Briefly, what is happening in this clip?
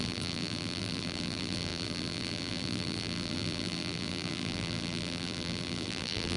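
Steady mechanical drone of a running plastic injection moulding machine with its gantry take-out robot, with faint steady tones and scattered light clicks.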